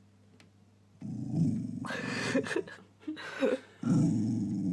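A pet dog growling low and rough at a postman outside the window: a territorial warning growl. It starts about a second in, grows louder in the middle, breaks off briefly, then carries on as one steady growl.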